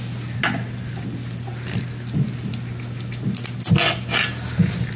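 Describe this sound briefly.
Scattered light metallic clicks and clinks of a hand tool working on the AC Ace engine's aluminium main bearing caps and their studs.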